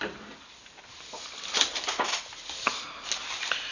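Handling sounds on a table: a small perfume spray bottle set down with a light knock near the start, then a few scattered soft clicks and rustles as items are moved.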